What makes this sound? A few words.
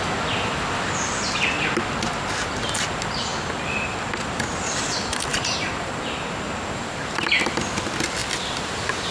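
knife carving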